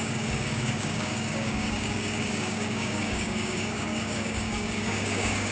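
Steady low machine hum, an even drone that does not change, over the general noise of a street.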